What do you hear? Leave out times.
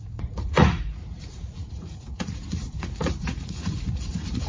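Scattered clicks, knocks and rustling from hand work on a car's bare inner door panel, as plastic trim clips are pulled out and the door speaker is unscrewed, over a low steady hum.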